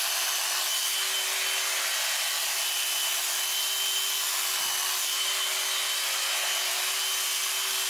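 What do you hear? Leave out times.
Electric sheep shears running steadily, their motor giving a constant hum while the cutter works through the fleece.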